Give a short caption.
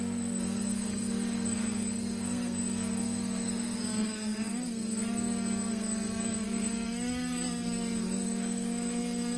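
Six electric motors and propellers of a DJI F550 hexacopter buzzing, heard from on board, the pitch wavering and shifting as the throttle changes in fast flight.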